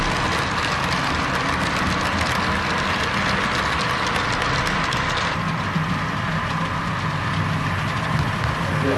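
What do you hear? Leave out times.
Model train led by a Verde Canyon Railroad FP7 diesel model rolling along the layout track: a steady running hum with light, scattered clicking of wheels on the rails.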